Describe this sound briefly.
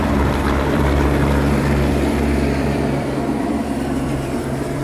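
Helicopters flying overhead.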